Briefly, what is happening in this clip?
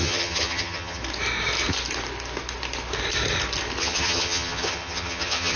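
Thin clear plastic packaging bag crinkling in the hands as it is worked open, with irregular crackles throughout.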